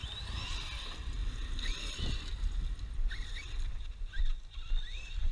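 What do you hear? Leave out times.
Brushless electric motor of a Traxxas X-Maxx 8s RC monster truck revving up and down in short bursts, heard as rising and falling whines, over a steady rumble of wind on the microphone.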